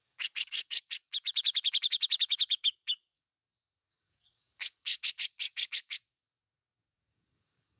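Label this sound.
bulbul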